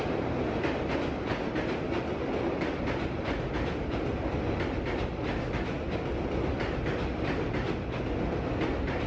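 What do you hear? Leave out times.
Indian Railways WAP7 electric locomotive sounding its horn in two long blasts of one steady pitch.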